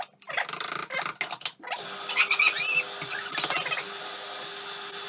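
Food processor: clicks and rattles as the bowl's lid and pusher are fitted, then the motor starts about two seconds in and runs steadily, blending the soaked-cashew cheesecake filling.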